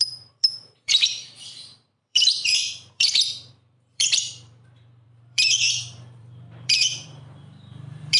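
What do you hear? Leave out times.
Lovebird giving loud, shrill, chattering calls in short bursts, one after another with brief gaps and some quicker clusters.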